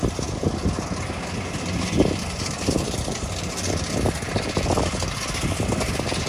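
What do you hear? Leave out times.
A small tracked rice combine harvester's engine running steadily as it cuts and threshes rice, with scattered knocks from the machinery.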